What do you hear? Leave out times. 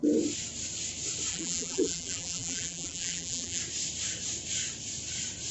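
A whiteboard duster wiping marker writing off a whiteboard: a faint, rhythmic rubbing hiss in steady back-and-forth strokes.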